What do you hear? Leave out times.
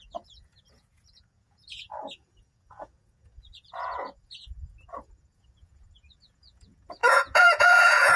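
Days-old chicks peeping and a Black Australorp hen clucking softly.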